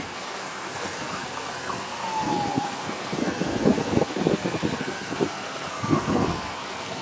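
A siren wailing in slow sweeps, falling, rising, then falling slowly again, starting about one and a half seconds in. Several dull thumps sound in the middle.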